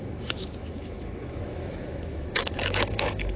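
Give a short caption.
Plastic packaging of a steamed-egg cup being handled and its clear plastic film lid peeled off.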